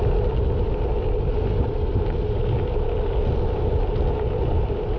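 Wind buffeting the camera microphone over the rumble of gravel-bike tyres rolling fast over a loose gravel track, freewheeling downhill. The noise is loud and steady.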